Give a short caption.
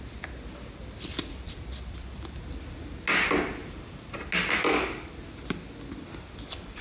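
Hands handling small plastic and glass cosmetic bottles.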